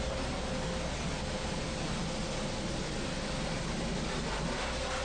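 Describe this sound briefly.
Pressure-washer lance blasting water onto a car's alloy wheel.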